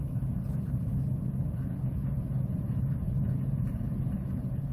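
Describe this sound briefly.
A steady low hum, like a small motor or machine running, with no distinct events.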